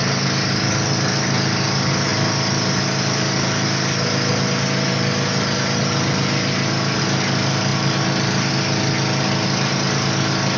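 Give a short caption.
Outrigger boat's (bangka's) motor running at a steady cruising pace, over a constant rush of wind and water.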